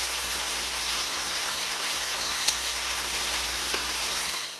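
Sliced potatoes, onions, peppers and sausage sizzling in oil in an electric skillet: a steady hiss with a few sharp pops.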